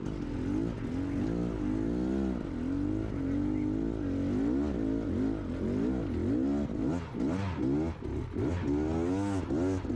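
Off-road trail motorbike engine under load on a rocky climb, its pitch rising and falling with the throttle. The throttle changes come quicker and deeper from about six and a half seconds in.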